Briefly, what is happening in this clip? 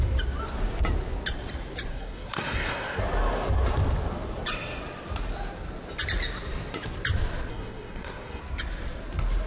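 A fast badminton rally.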